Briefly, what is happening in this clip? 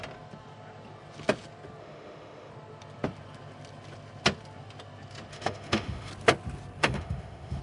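Hydraulic rescue tool biting into a car's roof: scattered sharp cracks and snaps of metal and trim giving way.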